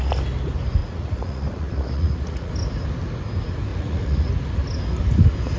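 Outdoor ambience: a steady low rumble with faint, evenly repeated high insect chirps, about two a second, and a few soft knocks.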